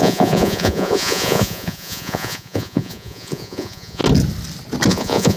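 Handling of a car door: rustling and light clicks, then two sharp knocks about four and a half seconds in, the loudest sounds, as the door is worked.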